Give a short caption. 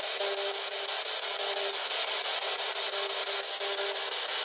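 P-SB11 spirit box sweeping the radio band: loud, steady static hiss with a faint steady hum.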